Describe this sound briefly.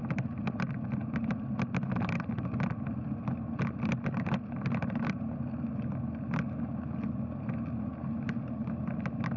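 Bicycle riding noise: a steady low rumble of tyres and wind on the moving bike, with frequent sharp clicks and rattles scattered throughout.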